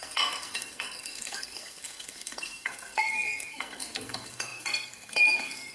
Differdange, Luxembourg - Industrial sheep
In an abandoned iron underground mine, chains and hooks are pending. I'm playing softly with it. This makes the noise of a flock of sheep. Metaphor is industrial sheep.